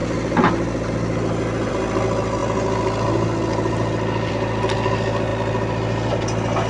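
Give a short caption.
JCB 3DX backhoe loader's diesel engine running steadily under hydraulic load as its bucket digs rocky soil, with sharp clinks and knocks of stones against the steel bucket.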